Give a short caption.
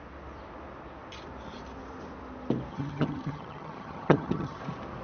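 A plate being set down and shifted on a trailer's wooden floor: a run of five or six sharp knocks and clatters.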